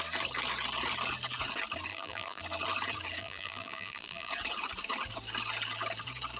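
Electric hand mixer running, its beaters whisking thick cake batter of margarine, sugar and egg in a stainless steel bowl. A loud, steady whirring and churning starts abruptly, with a fine rattle of the beaters against the batter and bowl.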